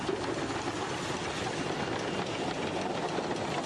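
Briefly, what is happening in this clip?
Narrow-gauge steam locomotive approaching with its carriages.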